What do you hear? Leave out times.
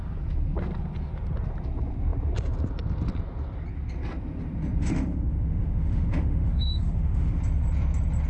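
Semi-trailer landing gear being cranked by hand: a few knocks.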